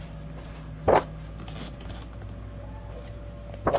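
Pages of a paperback coloring book, water-damaged, being turned by hand: a short paper rustle about a second in and another near the end, over a faint steady room hum.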